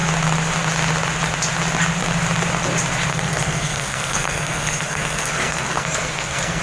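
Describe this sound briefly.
Steady rain falling on roofs and wet paved ground.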